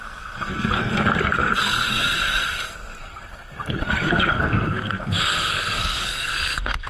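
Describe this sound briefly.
Scuba regulator breathing heard underwater.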